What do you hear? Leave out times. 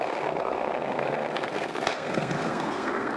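Skateboard wheels rolling over tiled paving: a steady, loud rolling rumble with occasional faint clicks.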